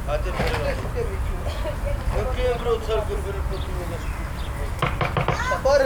the overgrown gardens alongside S-Bahn / mobile concrete factory are abandoned since a few years, due to the construction of the A100 motorway, which most probably starts soon. however, there seem to live families in the shacks, a woman is washing cloth, children are playing in the green. i could not identify their language.
(Sony PCM D50, DPA4060)
Berlin, Deutschland, European Union, 7 July 2013, ~18:00